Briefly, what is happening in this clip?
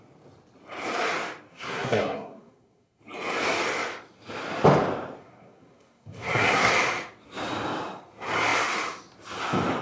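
A Wuko 3352 hand roll bender's rollers run back and forth along a long sheet of coil-stock metal, rolling the centre crease of a roof valley.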